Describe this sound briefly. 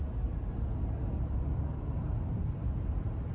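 Steady road and engine noise inside a car's cabin while driving on a highway: an even, low rumble with a hiss above it.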